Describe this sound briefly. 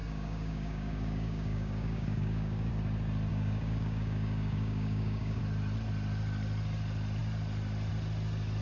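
2013 Honda CBR600RR's inline-four engine idling steadily through a Moriwaki aftermarket silencer.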